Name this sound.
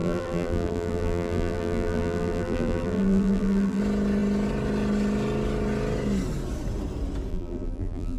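truck engine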